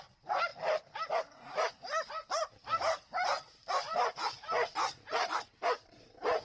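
Several dogs barking and yipping in quick succession, about two or three barks a second.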